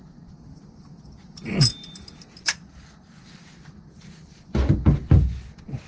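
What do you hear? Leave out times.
Scattered metal clicks and clinks of a ratchet, socket and long extension as the oil pan drain bolt is threaded back in and tightened.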